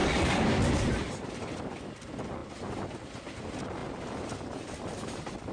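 A passenger train running at speed, heard at an open window, loud with wheel and wind noise; about half a second in it cuts to a quieter, steady rush with wind on the microphone as the train rolls into the station.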